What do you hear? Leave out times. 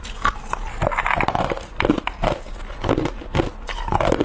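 Discs of purple-dyed ice being bitten and chewed: a rapid, continuous run of sharp crunches and cracks.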